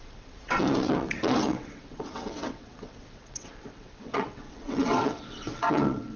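Metal car parts and hand tools clanking and scraping as a VW Cabriolet's shift linkage bracket is worked loose, in several short bouts of knocks and rattles.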